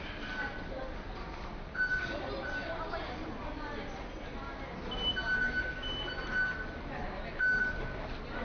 Zhongxiao Fuxing Station, Taipei City - Walking into the MRT Station
29 October 2012, 16:29